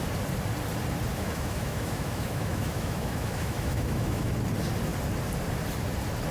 koeln, window, descending thunder & rain
rain during a thunderstorm.
recorded june 22nd, 2008.
project: "hasenbrot - a private sound diary"